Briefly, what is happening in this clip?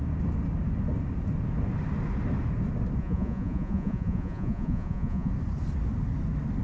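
Puyuma Express tilting electric train running at speed: a steady low rumble of wheels and running gear on the rails, unbroken throughout.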